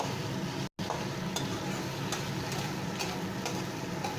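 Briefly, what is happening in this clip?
Hilsa fish head and diced brinjal sizzling as they fry in mustard oil in a metal kadai, with a metal spatula scraping and clicking against the pan as they are stirred.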